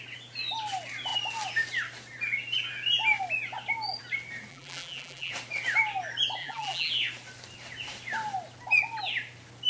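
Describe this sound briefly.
Several small birds chirping and twittering over one another.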